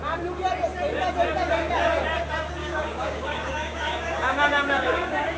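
Overlapping voices of a group of photographers calling out, over a low steady hum.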